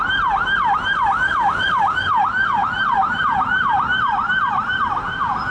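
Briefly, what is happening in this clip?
Police vehicle sirens on a fast yelp.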